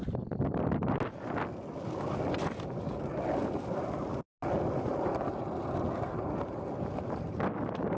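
Skateboard wheels rolling on an asphalt road: a steady rolling noise with a few sharp clicks, cut off by a brief dropout about halfway through.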